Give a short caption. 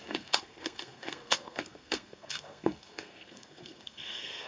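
Close-miked mouth sounds of a man eating rice and fish curry by hand: chewing, biting and lip smacks, with many short wet clicks throughout.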